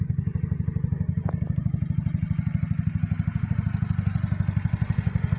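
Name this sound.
scooter engine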